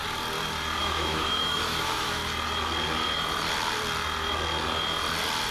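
FlyWing Huey UH1 V3 RC scale helicopter hovering low while yawing in place. Its electric motor and rotors run at a steady 65% throttle setting, giving a steady high whine over a low rotor hum.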